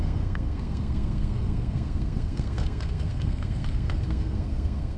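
Fishing boat's engine running steadily with a low rumble, with a scatter of light clicks about halfway through.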